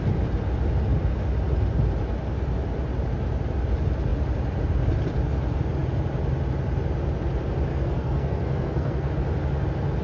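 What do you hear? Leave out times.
Steady engine drone and tyre and road noise heard inside a vehicle's cab at highway speed.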